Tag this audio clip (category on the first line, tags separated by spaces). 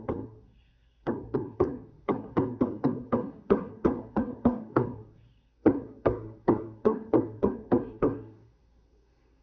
Sound effects > Human sounds and actions
Window Banging Hand Knuckles